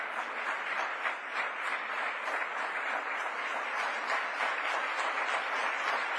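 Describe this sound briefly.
Large audience applauding, a long unbroken round of clapping at a steady level.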